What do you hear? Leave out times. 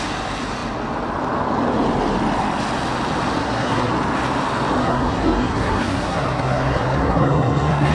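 Road traffic of heavy trucks and cars passing on a wet road: a steady hiss of tyres on wet asphalt.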